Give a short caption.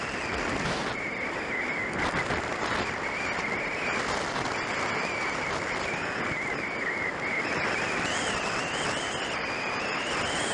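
Loud rush of wind and airflow over the onboard camera of a Phoenix S RC glider in flight in gusty wind.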